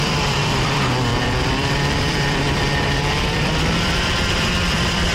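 Small two-stroke racing kart engine running hard under race load. Its pitch drops just at the start, then holds and slowly climbs again.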